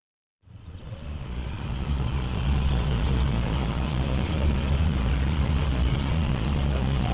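Distant steam locomotive working under steam, heard as a steady rumble that fades in about half a second in.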